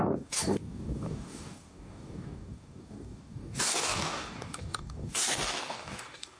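Two shotgun shots about a second and a half apart. Before them come a second or so of rustling and knocks.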